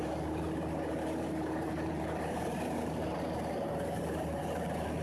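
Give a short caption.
Light aircraft's piston engine and propeller droning steadily in cruise, heard from inside the cabin as a loud, even hum with a few steady pitched tones.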